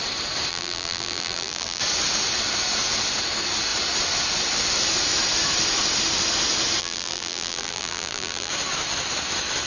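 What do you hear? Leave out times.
Lego Technic electric motors whirring steadily through their plastic gear trains as they drive the platform that turns and tilts the model car.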